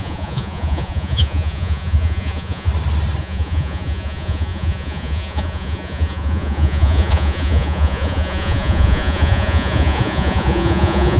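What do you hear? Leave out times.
A car driving, heard from inside its cabin.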